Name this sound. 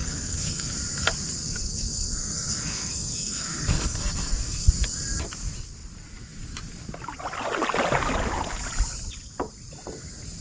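insects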